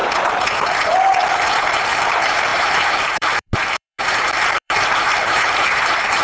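Audience applauding, a loud, even clapping that is cut by brief dropouts twice, about halfway through.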